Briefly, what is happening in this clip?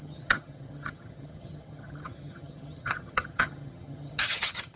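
Small plastic clicks and scrapes as a toy truck is handled and set down on a wooden marble-run board.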